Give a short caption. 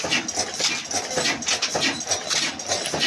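Old Ruston single-cylinder diesel engine running at speed, a rapid, even clatter of closely spaced strokes.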